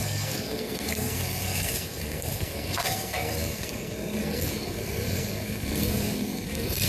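Golden retriever puppy digging in dry sandy soil, its front paws scratching and scraping the sand in quick strokes, with a low hum coming and going underneath.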